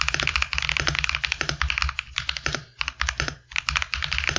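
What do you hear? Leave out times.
Continuous fast typing on a modded Redragon K631 65% mechanical keyboard fitted with Agile Moon linear switches, lubed and band-aid-modded stabilizers and Cherry-profile keycaps. The keystrokes run in a dense stream, broken by a few brief pauses.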